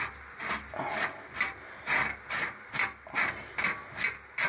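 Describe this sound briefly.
Heating element being unscrewed from an oil-filled radiator heater.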